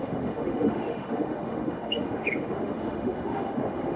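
Woodland ambience: a steady low rushing, crackling noise, with two short high chirps from a bird a little after halfway.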